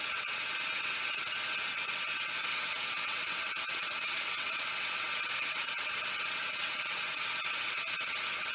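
Steady, even hiss with a few faint clicks.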